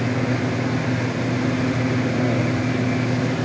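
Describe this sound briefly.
A steady low machine hum, with a few faint clicks.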